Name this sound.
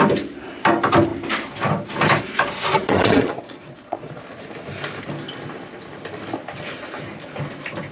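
draining water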